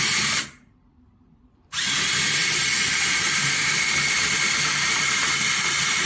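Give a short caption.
Electric drive motors of a 3D-printed four-track RC crawler running at fast driving speed, a steady high whine.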